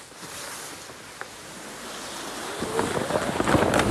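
Yurt roof canvas sliding off the frame: a rushing rustle that grows louder, with crackling and crumpling of the fabric near the end as it comes down.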